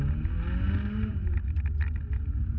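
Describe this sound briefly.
Ferrari 360 Modena's V8 through a converted F430 exhaust, heard at the tailpipes under way.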